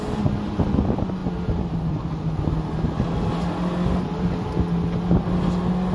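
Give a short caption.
Mazda Miata's four-cylinder engine heard from inside the cabin during a hard autocross run, its note climbing under throttle and dropping off several times as the driver accelerates, lifts and brakes through the cones.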